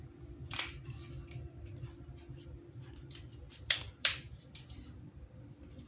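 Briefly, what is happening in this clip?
Plastic biscuit wrapper being torn open and crinkled by hand.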